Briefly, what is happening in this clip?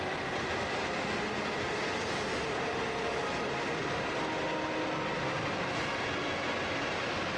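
Hokuriku Shinkansen train moving along the station platform: a steady, even running noise of its motors and wheels on the rails, holding at one level throughout.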